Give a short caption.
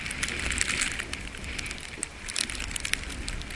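Snowboard sliding over fresh snow: a steady scraping hiss with many small crackles, over a low rumble of wind on the microphone.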